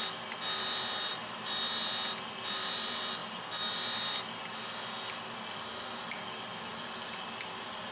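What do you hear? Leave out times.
Brown & Sharpe Micromaster 510 surface grinder grinding steel.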